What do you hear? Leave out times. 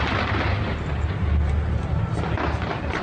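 A fireworks display going off: a steady low rumble full of rapid crackling and banging.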